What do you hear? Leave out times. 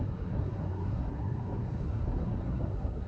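Motor vehicle engine running steadily while driving.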